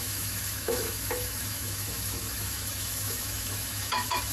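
Methi-spinach masala with paneer sizzling gently in a nonstick wok as its tomato liquid cooks off, over a steady low hum. Near the end come two sharp clinks close together.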